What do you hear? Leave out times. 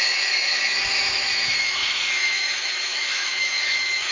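Handheld electric sander working a steel plate at 500 grit to prepare it for etching.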